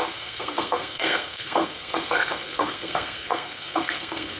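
Spatula stirring sliced onions, green chillies and curry leaves in a ceramic-coated frying pan: repeated soft scraping strokes, one louder scrape about a second in, over a faint sizzle of the onions and spices frying.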